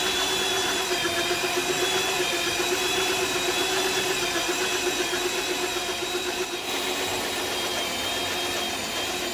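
Heavy electric drill boring through a truck's steel chassis frame rail: a steady motor whine whose pitch wavers slightly as the bit cuts, easing a little about six and a half seconds in.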